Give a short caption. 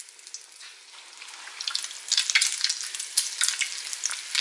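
Egg-coated slices of milk-soaked bread deep-frying in hot oil in a small saucepan: a steady sizzle with constant crackling pops.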